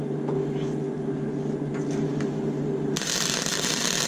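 A steady low hum, then about three seconds in a wire-feed welder strikes an arc and welds with a loud, even crackling hiss.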